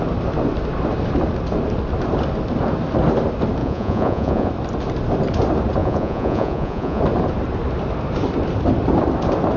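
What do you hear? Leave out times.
A Shonan Monorail 5000-series suspended monorail running at speed, heard from inside the cab. A loud, steady running rumble from its rubber tyres in the box-girder track, with scattered small rattles and clicks.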